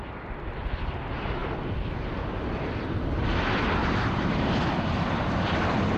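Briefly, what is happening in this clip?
Jet engines of a Boeing 737-800 airliner on final approach.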